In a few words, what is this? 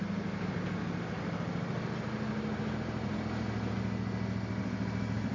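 train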